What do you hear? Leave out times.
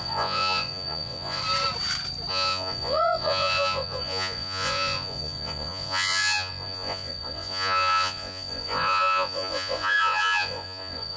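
A flock of chickens clucking and squawking.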